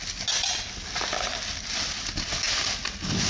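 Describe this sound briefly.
Plastic bubble wrap crinkling and crackling as it is pulled off a computer power supply unit.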